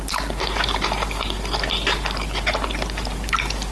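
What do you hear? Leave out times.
A person chewing a mouthful of sushi roll close to the microphone, with irregular small wet mouth clicks.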